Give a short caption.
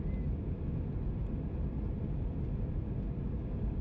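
Airliner jet engines.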